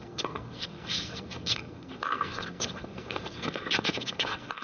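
Pickleball rally: about five sharp pops from paddles striking the hard plastic ball and the ball bouncing on the court, with shoes scuffing and stepping on the hard court surface between them.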